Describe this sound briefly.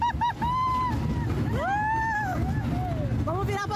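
Riders on a small roller coaster shrieking and whooping again and again, each scream rising and falling in pitch.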